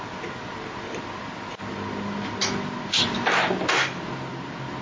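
Paper backing being picked and peeled off a small strip of aluminium foil tape: a handful of short scratchy sounds about halfway through, the last two loudest, over quiet room tone.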